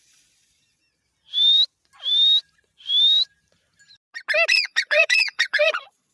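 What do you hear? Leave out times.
Grey francolin calling.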